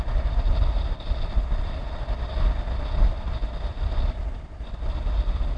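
Wind rumbling unevenly on the microphone over a steady, distant mechanical drone, with no distinct events.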